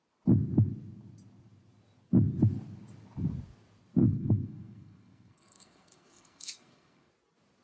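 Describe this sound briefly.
Small scissors trimming the fur on a kitten's paw pads: first a few sudden low knocks with sharp clicks, mostly in pairs, as the paw is handled and the scissors are set.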